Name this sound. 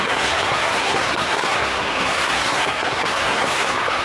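rain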